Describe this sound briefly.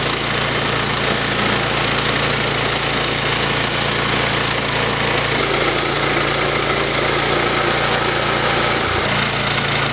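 Woodland Mills HM122 portable bandsaw mill running steadily under load, its gas engine driving the band blade through a log as the head is pushed along the track.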